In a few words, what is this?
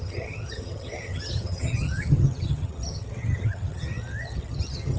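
birds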